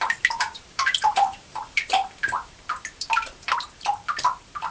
Arâches-la-Frasse, France - Coal mine
Drops falling onto the ground into an underground lignite mine. It's an especially dirty place as the coal is very dark and greasy.
10 June 2017